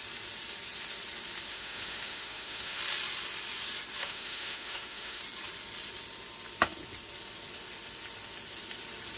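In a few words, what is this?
frying meat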